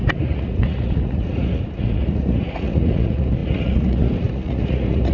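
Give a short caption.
Wind rushing over the microphone of a camera riding along on a road bicycle, mixed with road noise from the moving bike.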